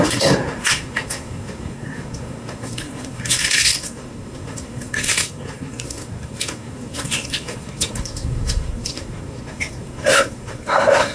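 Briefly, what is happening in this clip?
Close-up eating sounds: irregular crackles, clicks and tearing as shrimp shells are peeled apart by hand.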